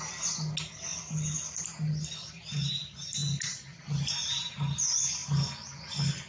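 Small birds chirping, with a few sharp ticks and an even low pulsing about three times a second underneath.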